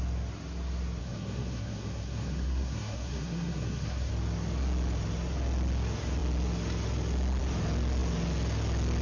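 Twin LS V8 inboard engines running at wide-open throttle, a loud steady drone, with the rush of water and wind from the hull at speed.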